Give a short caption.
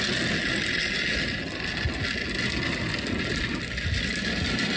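Lima CRICK clockwork toy train running on the track: the mostly plastic clockwork motor whirring and the wheels rattling over the rails.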